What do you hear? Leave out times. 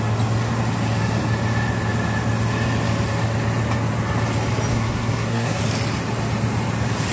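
Wirtgen W1000 cold milling machine's diesel engine running steadily with a deep drone as the machine mills off the old asphalt road surface, mixed with street traffic.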